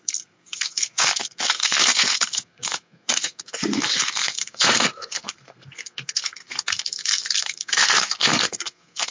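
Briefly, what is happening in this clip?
Trading-card pack wrappers crinkling and tearing as packs are opened, with cards handled and shuffled, in repeated bursts of crackling with short pauses between them.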